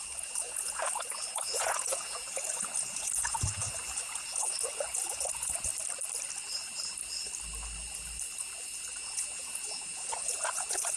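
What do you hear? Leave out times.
Ballpoint pen scratching across paper in quick, irregular strokes, heaviest in a few clusters, over a steady high-pitched background whine.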